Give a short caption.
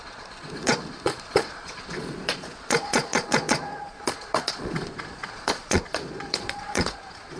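Paintball markers firing: sharp pops in irregular quick bursts of a few shots each, some loud and close, others fainter.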